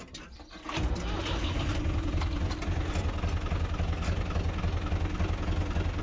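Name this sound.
tractor engine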